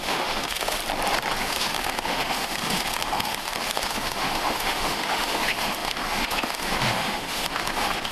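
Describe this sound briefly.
Dense, steady crackling and rustling of dry twigs, needles and bark scraping against clothing as a man wriggles through low, tangled tree branches.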